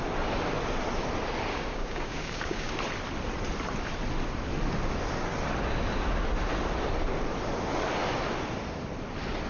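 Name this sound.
ocean waves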